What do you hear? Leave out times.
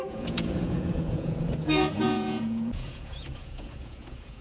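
A mini truck's small engine running, heard from inside the cab.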